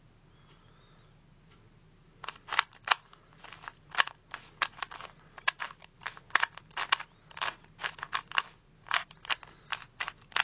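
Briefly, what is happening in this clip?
Plastic 2x2 Rubik's cube being turned rapidly by hand during a solve: quick runs of sharp clicks and clacks as the layers snap round. There are two spells of turning.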